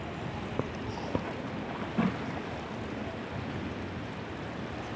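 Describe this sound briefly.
Indoor swimming pool noise: a steady wash of splashing, lapping water echoing in the pool hall.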